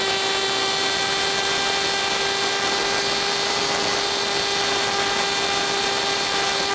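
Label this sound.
electric whine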